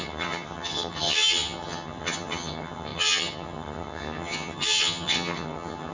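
A hunting call on a lanyard, blown into three times in short honks about two seconds apart, each rising and then falling in pitch, with small handling clicks between.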